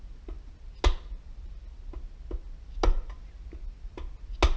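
Three hammer blows on a soft-wood punch, about two seconds apart, with fainter knocks between them. The blows drive an aluminium piston of a D24 six-cylinder diesel down out of its cylinder bore.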